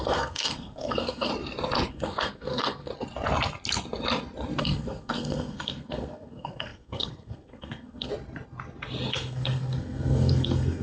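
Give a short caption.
Close-miked eating of spicy cheese instant fried noodles (mi goreng): chewing, noodles being sucked in, and a steady run of sharp wet mouth clicks and smacks.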